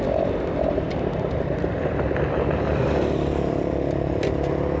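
Small underbone motorcycle's engine and exhaust running at low road speed as the bike rolls up and slows, with the exhaust picked up close on a lapel mic. Three short beeps come in the first second.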